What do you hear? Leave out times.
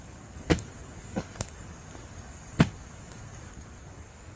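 About eight sharp knocks at irregular intervals.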